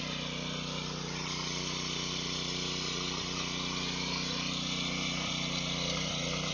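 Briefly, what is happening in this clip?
Walk-behind rotary tiller's small air-cooled engine running steadily under load as its tines churn through soil. It grows gradually louder as the machine comes closer.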